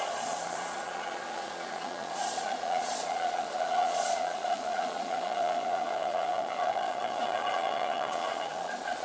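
A 7 CFM HVAC vacuum pump running steadily with a busy, engine-like mechanical drone while it pulls vacuum on a refrigerator compressor to draw new oil in. A few short hisses come about two and a half to four seconds in.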